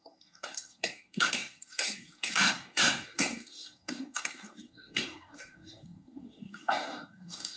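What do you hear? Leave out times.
Close-up eating sounds: a person chewing a mouthful of instant noodles.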